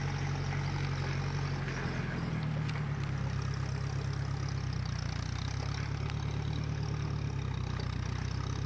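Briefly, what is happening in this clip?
Ferguson FE35 tractor's four-cylinder engine running steadily.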